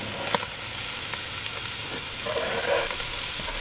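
Chopped onions sizzling as they go into a hot cast-iron Dutch oven with meat drippings, a steady hiss, with a few sharp taps and a short scrape of a metal scraper pushing them off a plastic cutting board.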